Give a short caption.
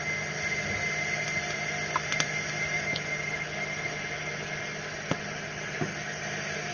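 TIG welding arc on a stainless steel exhaust pipe: a steady buzz with a low hum.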